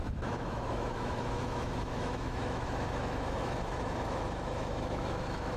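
Suzuki SV650's V-twin engine running at a steady cruising speed, heard from the moving motorcycle with wind and road noise rushing over it.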